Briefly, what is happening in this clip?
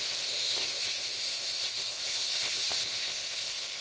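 Sliced onion and carrot sizzling steadily in hot oil in a nonstick wok while being stirred.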